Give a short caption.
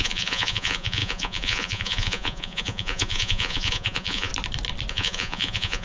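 Steady, unbroken typing on a gaff.60 HHKB-layout custom mechanical keyboard: lubed linear switches (Cherry MX Black housings with 415Keys UHMWPE stems) on a full aluminum plate, with GMK Denim keycaps and shelf-liner dampening in the case, giving a dense run of keystroke clacks.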